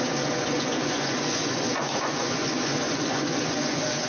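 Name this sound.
frying food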